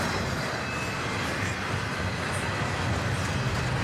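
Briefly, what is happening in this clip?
A long CN intermodal freight train's cars rolling steadily past: continuous wheel-on-rail noise with scattered clicks from the wheels.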